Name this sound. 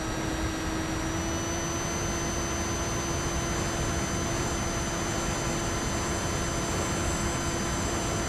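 RC plane motor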